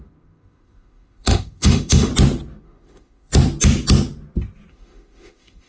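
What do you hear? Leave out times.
A hammer tapping a punch against the pin of a corroded aluminium blind rivet in a hatch-lid hinge, driving the pin through so the rivet sleeve can be drilled out. It comes in three quick bursts of about four sharp metallic strikes each, with short pauses between them.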